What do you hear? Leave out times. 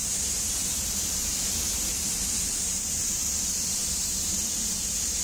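Gravity-feed compressed-air spray gun hissing steadily as it lays down the final coat of paint.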